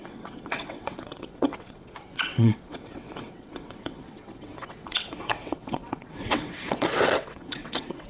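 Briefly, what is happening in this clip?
A person biting into and chewing a Takis Buckin' Ranch rolled corn tortilla chip: scattered sharp crunches with quieter chewing between them.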